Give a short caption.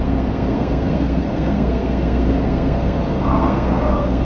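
Steady road and engine noise of a car driving at cruising speed, heard from inside the cabin.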